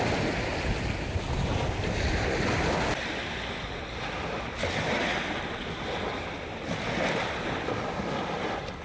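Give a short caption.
Sea waves washing onto a sandy beach.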